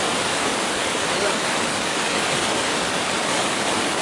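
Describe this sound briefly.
Small waterfall spilling in thin sheets over a rock ledge and splashing onto the boulders below: a steady, even rush of falling water.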